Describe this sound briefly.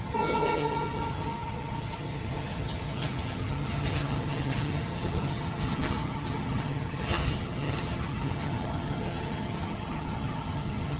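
Coaches of a departing passenger train rolling past with a steady low rumble and some wheel clatter.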